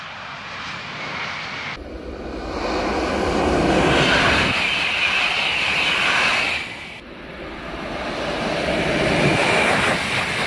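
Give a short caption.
French TGV high-speed trains passing at speed.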